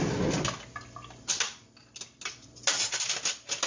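Kitchen handling at a counter: a short swirl of liquid at first, then cups and utensils clinking and clattering a few times.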